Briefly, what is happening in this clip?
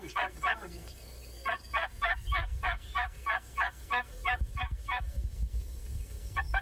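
Turkey calling.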